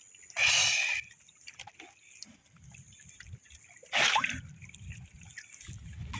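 Water splashing twice, a short splash about half a second in and another a little past the middle, over a faint low rumble.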